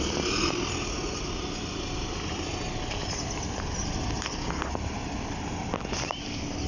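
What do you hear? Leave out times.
City buses running at low speed as they turn and pull in, a steady engine and road noise.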